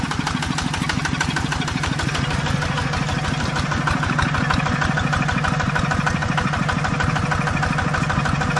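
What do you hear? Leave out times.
Small tractor's single-cylinder diesel engine running steadily under load while ploughing, with a fast, even chugging beat.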